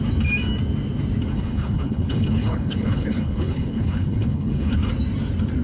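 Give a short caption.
Tram running along street track, heard from inside the car.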